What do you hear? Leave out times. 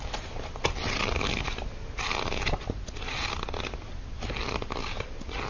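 Long fake nails scratching and rustling over a paperback book.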